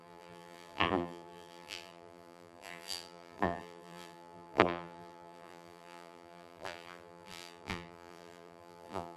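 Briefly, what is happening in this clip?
Irregular knocks, taps and clatters on a kitchen countertop as hands press out and handle pizza dough.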